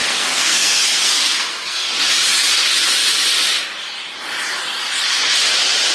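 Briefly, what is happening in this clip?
Steam locomotive Flying Scotsman, an LNER A3 Pacific, venting steam with a loud, steady hiss from low at its front end, likely the cylinder drain cocks; the hiss breaks off briefly several times, at irregular intervals.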